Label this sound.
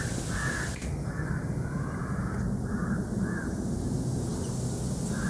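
babbler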